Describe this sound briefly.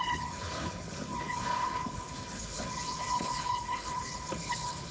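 Propane-fired park steam train running.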